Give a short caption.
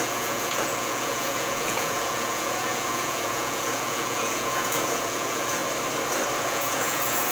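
Metal lathe running steadily with a large cylindrical workpiece spinning in its chuck. Sharp metallic clinks sound over it.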